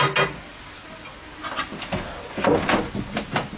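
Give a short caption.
Tap water running steadily into a bowl and a large metal washing basin while dishes are washed, with clinks and knocks of crockery and utensils.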